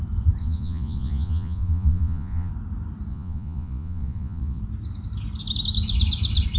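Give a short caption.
Songbird singing in quick trills of repeated high notes.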